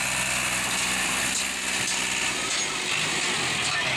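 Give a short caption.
Al-Ghazi 65 HP tractor's diesel engine pulling a trolley heavily loaded with sugarcane through mud, working under load.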